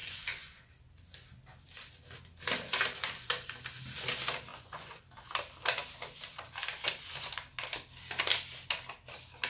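A sheet of origami paper rustling and crackling in irregular bursts as hands crease it, press it flat and open it out into a pocket fold.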